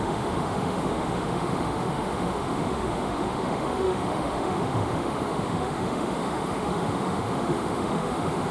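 Steady wash of ocean surf breaking on the beach.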